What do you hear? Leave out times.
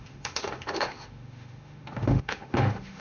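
Handling knocks: a scooter hub-motor wheel moved and set down on a table.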